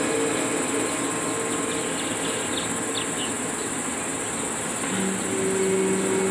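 A steady, high-pitched chorus of insects buzzing in summer trees and grass. A low steady hum comes in about four and a half seconds in.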